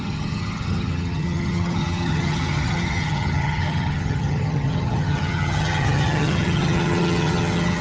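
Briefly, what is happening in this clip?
New Holland tractor's diesel engine running hard at steady high revs while the tractor spins on its rear wheels with the front end raised.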